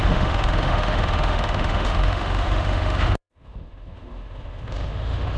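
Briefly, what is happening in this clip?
Combine harvester's diesel engine running steadily.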